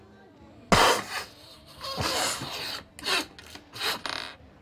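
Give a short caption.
People snorting lines of cocaine through the nose: a run of about seven sharp, hissing sniffs.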